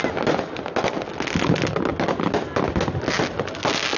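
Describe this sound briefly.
Fireworks going off in a dense, irregular run of sharp bangs and crackles, many overlapping.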